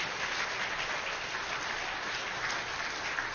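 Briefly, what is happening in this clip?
An audience applauding steadily, with a short high whoop just after it begins.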